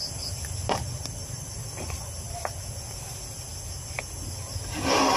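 Crickets chirring steadily in the background, with a few small clicks and a short rustle near the end as a sticker label and plastic bottle are handled.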